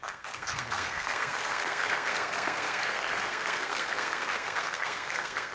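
Audience applauding, building up over the first second and then holding steady.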